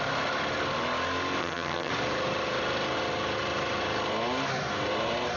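Evinrude 15 hp two-cylinder two-stroke outboard running in a test tank, its engine speed rising and falling, with the propeller churning the tank water.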